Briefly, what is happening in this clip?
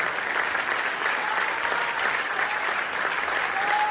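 Theatre audience applauding steadily, a dense even clapping.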